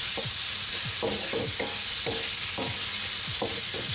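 Chicken pieces sizzling in hot oil in a wok, with a wooden spatula scraping and turning them over and over, about two to three strokes a second, under a steady high sizzle.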